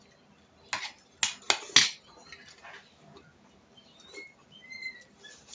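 Spoon and fork clinking on ceramic plates while eating: a quick run of four sharp clinks between a half and one and a half seconds in, then softer, scattered clatter.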